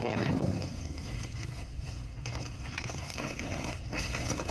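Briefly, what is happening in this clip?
Grass and dry stalks rustling and crackling as they brush against the handheld camera while it is pushed through them.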